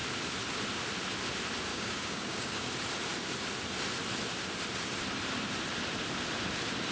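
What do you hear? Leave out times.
Loud, steady rush of a large waterfall plunging into a churning pool.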